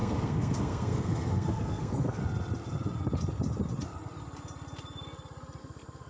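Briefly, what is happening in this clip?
Motorcycle engine pulling away from idle.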